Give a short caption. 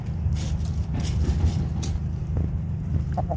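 Backyard hens clucking.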